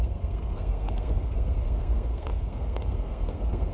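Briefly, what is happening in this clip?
Jeep Wrangler Sahara driving, a steady low engine and road rumble heard from inside the cab, with a few light ticks.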